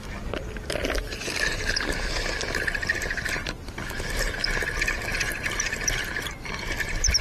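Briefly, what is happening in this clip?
Outdoor creek-side ambience.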